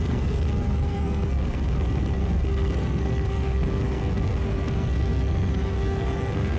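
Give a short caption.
Suzuki GSX-R600's inline-four engine pulling hard at high revs at over 220 km/h, its note held steady, with heavy wind roar on the microphone.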